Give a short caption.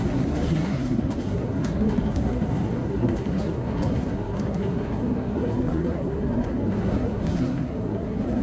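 Cabin sound of a LiAZ-5292.65 city bus on the move: the drivetrain hums and whines over road rumble, the whine sliding up and down in pitch as the bus speeds up and slows.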